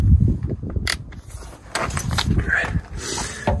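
Handling and rustling noise with a few sharp metallic clicks, about a second in and again half a second later, as a torque wrench and socket are fitted onto a semi truck's belt tensioner.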